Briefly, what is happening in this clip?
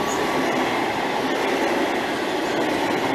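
Freight train passing at speed.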